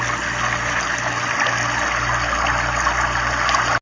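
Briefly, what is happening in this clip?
Steady rushing noise like running water.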